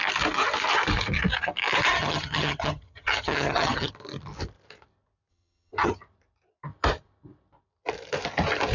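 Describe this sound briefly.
Inflated latex twisting balloons squeaking and rubbing against one another in irregular bursts as they are handled and twisted.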